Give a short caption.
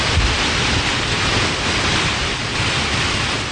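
Wind noise on the microphone outdoors.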